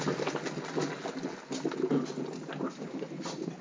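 Hot 7-Up and chunks of boiled burbot poured from a pot into a strainer in a kitchen sink, the liquid splashing as it drains.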